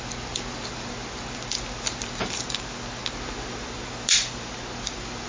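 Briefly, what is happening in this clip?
Metal torch cigar lighter being handled.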